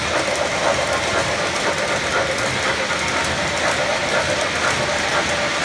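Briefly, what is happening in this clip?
Model 4-6-2 steam locomotive pulling 22 passenger cars.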